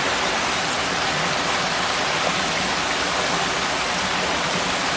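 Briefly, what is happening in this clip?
Small waterfall cascading over rocks into a pool: a steady, even rush of water.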